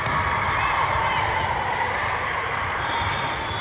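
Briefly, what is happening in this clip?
Indoor volleyball rally in a large gym: repeated sharp ball hits and thuds, with players calling out and spectators' voices that swell several times during play.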